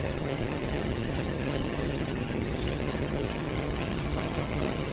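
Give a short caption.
Truck cab interior noise while driving: the truck's engine and road noise with cab rattle, loud and constant.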